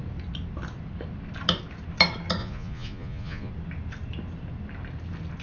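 Eating buckwheat: a spoon clinking and scraping against a plate, with a few sharp clinks around one and a half seconds in, amid quiet chewing.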